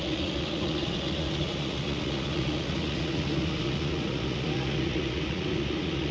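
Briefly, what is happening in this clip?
Jet airliner engines running at taxi idle: a steady, unbroken hum with a hissing whine over it.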